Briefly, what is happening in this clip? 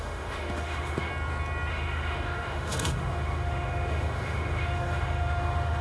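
Approaching diesel-hauled train: a low locomotive rumble growing steadily louder, with steady high tones over it.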